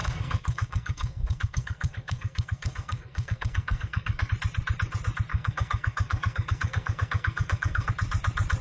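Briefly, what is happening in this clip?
Single-cylinder diesel engine of a two-wheel walking tractor running steadily under load while pulling a plow through dry soil.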